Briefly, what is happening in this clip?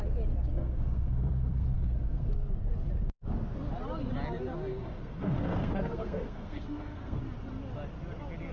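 Bus engine running with a loud low rumble and people's voices over it.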